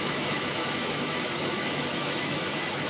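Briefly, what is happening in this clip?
Ice cream roll machine's refrigeration unit (1 PK R32 compressor and condenser fan) running steadily while it chills the plate and freezes the water on it, with a faint high steady whine.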